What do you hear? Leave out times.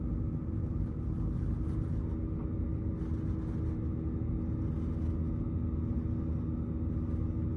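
Airbus A320-200's twin jet engines at takeoff thrust during liftoff and initial climb, heard inside the cabin over the wing: a loud, steady low rumble with a steady hum.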